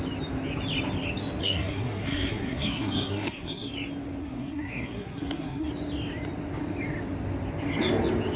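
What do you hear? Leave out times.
Wild starling (jalak Hongkong) calling from a tree: a continual run of short chirps and whistles, over a steady low hum.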